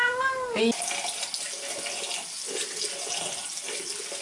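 A cat's single meow, rising then falling, in the first second; then water from a bathroom tap running steadily into a sink.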